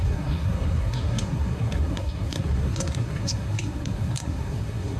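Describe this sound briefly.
Tiger shrimp being peeled by hand: small crackling and clicking snaps as the shells are pulled off, over a steady low rumble.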